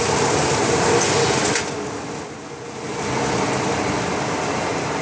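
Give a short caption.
Fabric-roll packing machine running.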